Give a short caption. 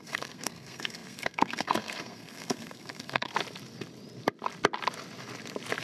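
Soaked lumps of pure white dirt being crushed by hand in a basin of water: a dense, irregular crackling and crunching as the lumps break, with crumbs dropping into the water.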